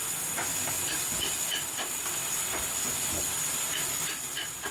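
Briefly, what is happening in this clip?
Scattered light wooden knocks and clicks over a steady high hiss, as turned wooden pegs are pushed into the holes of a turned wooden coat-stand post.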